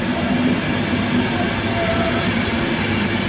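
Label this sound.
train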